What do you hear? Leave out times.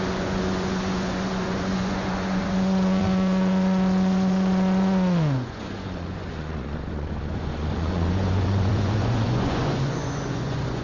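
Onboard sound of a radio-controlled Extra 330L model aerobatic plane: its motor and propeller run at a steady high pitch with wind rushing over the microphone.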